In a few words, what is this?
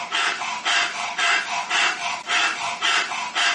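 dog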